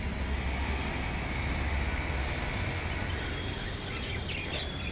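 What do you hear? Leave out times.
Budgerigars calling: soft drawn-out whistles and short sharp chirps.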